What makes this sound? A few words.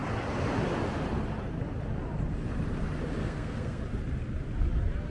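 ocean waves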